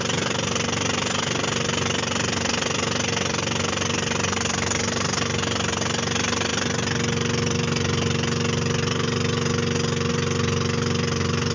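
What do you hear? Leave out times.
Engine of a motorized outrigger boat running steadily under way at a constant speed, over the rush of water along the hull.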